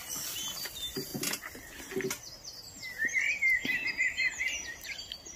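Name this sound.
bird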